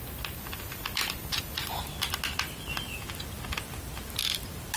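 Irregular light clicks and taps of a screwdriver turning screws out of the plastic bottom case of a Toshiba NB305 netbook, with a brief scrape near the end.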